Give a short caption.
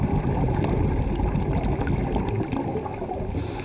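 Scuba diver breathing from a regulator, heard through an underwater camera housing.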